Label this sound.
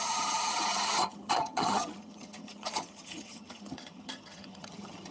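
drill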